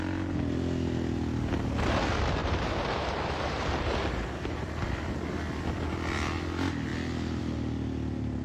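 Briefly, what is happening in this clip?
Dirt bike engines revving, their pitch climbing and dropping over and over as the throttle is worked.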